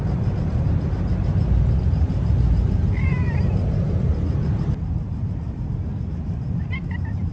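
A kitten meowing twice, two short high calls about three and a half seconds apart, over a steady low rumble.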